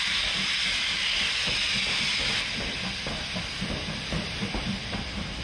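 Steam locomotive letting off steam in a loud, steady hiss, which cuts back sharply just under two and a half seconds in, leaving a rapid rhythmic clatter from the locomotive and train.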